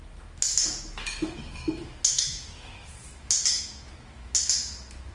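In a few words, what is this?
training marker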